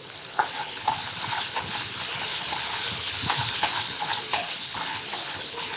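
Sliced ivy gourd sizzling in hot oil in a non-stick frying pan. A wooden spatula stirs it, knocking and scraping against the pan about ten times.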